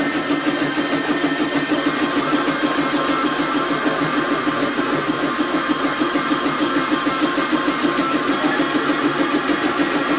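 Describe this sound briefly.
High-speed 3D printer printing, its stepper motors buzzing in a fast, busy rhythm as the toolhead darts about, over a steady whine.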